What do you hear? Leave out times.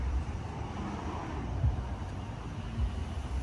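City street traffic.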